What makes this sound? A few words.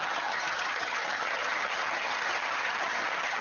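audience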